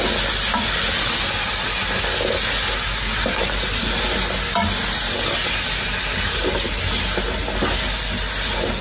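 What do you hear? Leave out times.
Chopped onions and bell peppers sizzling in hot oil in a large pot, the hiss slowly dying down as they cook. A wooden spoon stirs them, knocking now and then against the pot.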